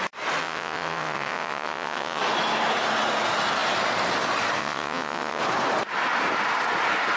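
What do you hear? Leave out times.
Loud, steady roadside noise of highway traffic passing and a container truck burning, broken by four brief dropouts where the footage is cut.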